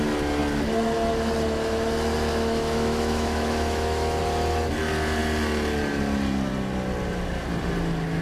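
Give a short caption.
Holden HQ race car's six-cylinder engine heard from inside the car, running hard at racing speed.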